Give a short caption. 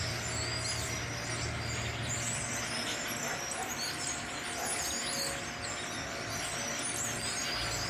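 A large flock of perched birds chattering, with many high chirps overlapping into a continuous din.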